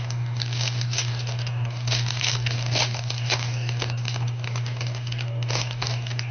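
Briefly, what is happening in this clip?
Foil trading-card pack being crinkled and torn open by hand.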